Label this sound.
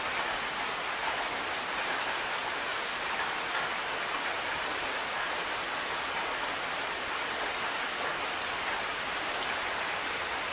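rain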